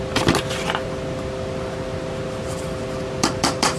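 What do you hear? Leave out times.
Hands handling the unboxed parts, a USB cable and a paper instruction leaflet.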